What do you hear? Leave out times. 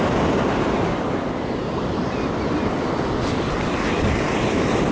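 Ocean surf breaking and washing up the sand, a steady rush with wind buffeting the microphone.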